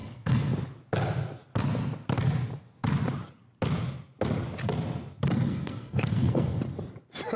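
Basketball being dribbled on a hard gym court, a steady bounce about every half second, each bounce echoing off the walls of the large hall. A brief high squeak comes about six and a half seconds in.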